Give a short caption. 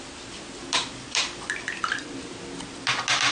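Sharp hard clicks and taps from painting supplies being handled.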